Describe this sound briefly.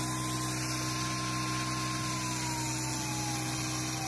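Corded angle grinder with a cut-off disc cutting through a steel angle-iron bed brace.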